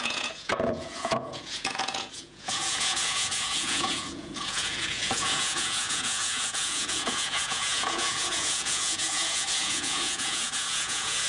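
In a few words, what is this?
cloth rubbing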